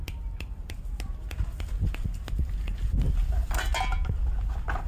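German shepherd puppies moving about on gravelly dirt: scattered scuffs and clicks over a steady low rumble, with a few louder scrapes and knocks from about two seconds in.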